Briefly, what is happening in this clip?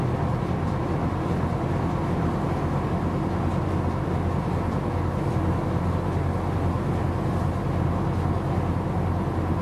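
Steady low drone of a ship's engine with a constant hum, over a hiss of wind and sea.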